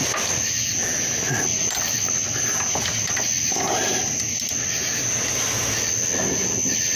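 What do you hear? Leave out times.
Socket ratchet clicking in short, irregular spells, with sharp metal clicks and clinks, as the water pump bolts are broken loose.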